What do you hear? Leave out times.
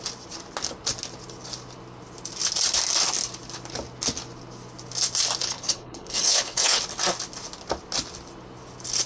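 Trading-card pack wrappers crinkling and tearing open in the hands.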